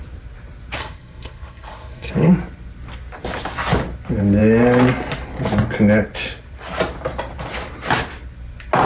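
A man's voice murmuring briefly twice, amid scattered light clicks and knocks as a nitrogen bottle's regulator, hose and gauge are handled.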